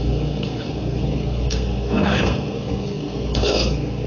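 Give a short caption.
Close-miked chewing of spicy cheese-covered noodles and chewy rice cakes: soft wet mouth clicks throughout, with a few sharper, louder clicks now and then, over a steady low hum.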